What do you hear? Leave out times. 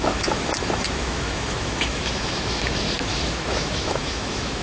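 Sharp little clicks and scratches of a baby macaque's hands and nails scrabbling on tree bark.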